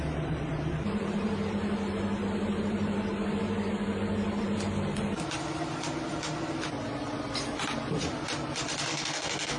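Kitchen knife strokes clicking on a plastic cutting board: a few single clicks around the middle, then a quick run of clicks near the end, over a steady mechanical hum.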